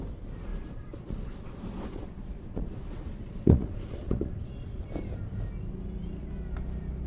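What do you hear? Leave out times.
Chino trousers being handled and spread out on a table: fabric rustling with scattered soft knocks.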